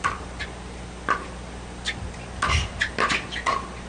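Pickleball rally: paddles hitting the hard plastic ball with sharp pops. A few single hits come about a second apart, then a quick flurry of hits near the end as the players volley at the net.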